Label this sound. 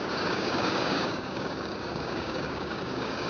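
gas torch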